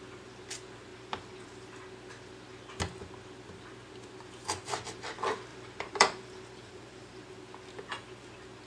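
Kitchen knife cutting an onion on a plastic cutting board: scattered knocks of the blade against the board, with a quick cluster of taps around the middle and two more near the end.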